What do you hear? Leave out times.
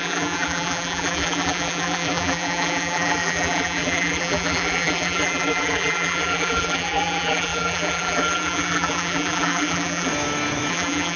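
Corded mini circular saw running and cutting through a sheet of plywood: a loud, steady motor whine with the blade cutting wood.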